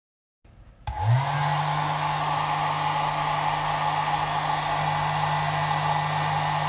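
Braun handheld hair dryer switched on: its motor spins up about a second in, then it runs steadily, blowing hot air with a steady hum.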